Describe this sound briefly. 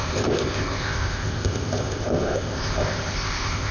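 Black plastic microphone shock mount being handled while elastic cord is threaded through its cage: scattered sharp clicks and light knocks of plastic.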